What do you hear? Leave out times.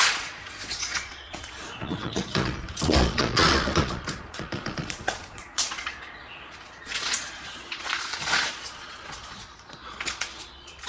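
Footsteps and scattered crunches of debris underfoot on a littered concrete floor, as someone walks slowly about.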